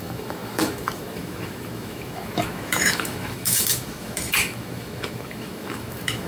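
Knife and fork clicking and scraping against a dinner plate while meatballs are cut, a handful of sharp clinks with quiet chewing between them.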